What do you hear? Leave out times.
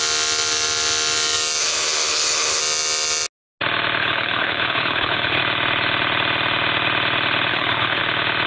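Andis AGC Super 2-Speed clipper running steadily, a buzzing hum from its motor driving a freshly reassembled and oiled blade.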